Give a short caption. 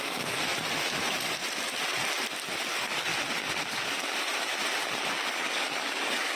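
Heavy rain falling steadily, a loud, dense hiss of drops hitting the plastic tarpaulin shelter and splashing onto waterlogged ground.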